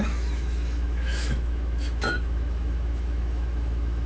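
A steady low hum during a pause in speech, with a faint click near the start, a soft airy sound about one and a half seconds in and a sharper click a little after two seconds.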